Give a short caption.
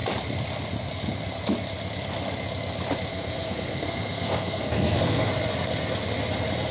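Longtail boat engine idling as the boat slows and comes alongside, a steady low drone with a couple of brief swells in loudness.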